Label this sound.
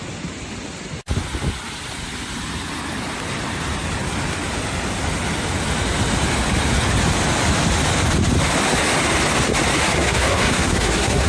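running water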